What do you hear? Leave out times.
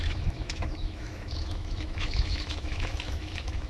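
Bicycle rolling along an asphalt street, with a steady low rumble of wind and road noise and scattered short high chirps and ticks throughout.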